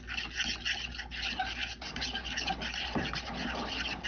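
A spoon stirring a thick Greek-yogurt marinade in a glass bowl: repeated wet scraping strokes with small clicks against the glass, one sharper click about three seconds in.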